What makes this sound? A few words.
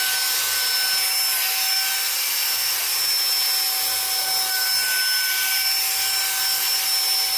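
handheld vacuum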